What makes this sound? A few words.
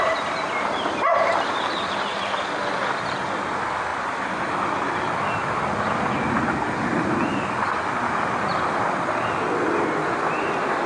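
jet aircraft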